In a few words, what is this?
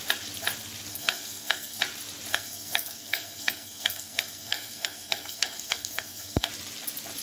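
knife chopping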